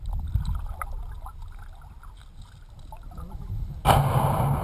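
Underwater ambience picked up by a submerged camera in shallow water: a low rumble of moving water with faint scattered clicks. About four seconds in, a sudden, louder rushing noise takes over.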